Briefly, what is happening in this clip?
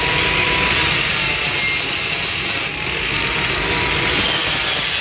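Angle grinder grinding the edges and bevels of a hand-forged steel spatula, a steady loud hiss over a motor whine that dips and recovers in pitch as the disc bears on the metal.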